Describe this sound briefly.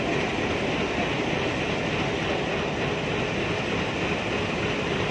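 Alco WDG-3A diesel locomotive's 16-cylinder engine idling at standstill, a loud, steady rumble.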